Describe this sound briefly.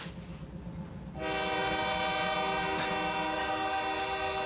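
Diesel freight train passing.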